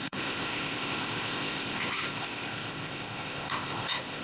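Spice paste sizzling steadily in oil in an aluminium wok, with a metal spatula scraping and knocking against the pan, once about two seconds in and twice more near the end.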